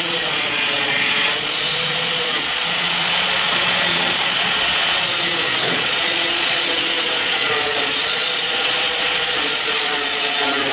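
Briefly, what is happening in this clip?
Handheld electric grinder grinding out the heads of stripped Phillips screws on a lawn tractor's painted panel, a continuous harsh grinding with the motor's whine wavering in pitch as it bites under load.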